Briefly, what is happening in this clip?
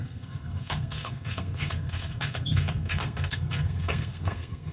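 Oracle card deck being shuffled by hand: an irregular run of crisp card clicks and snaps.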